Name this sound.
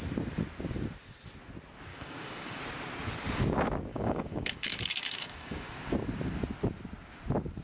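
wind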